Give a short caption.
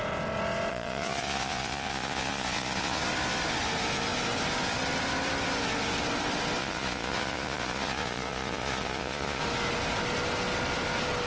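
Supercharged 5.0 V8 of a 2020 Mustang GT with an ESS G3X kit at full throttle. The engine note climbs through each gear and drops back at each upshift.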